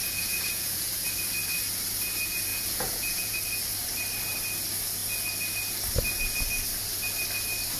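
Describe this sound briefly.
Steady hiss with a kitchen appliance timer beeping.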